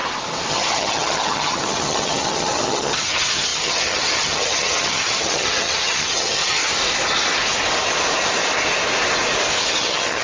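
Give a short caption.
Plasma cutting torch on a CNC cutting machine cutting through steel plate.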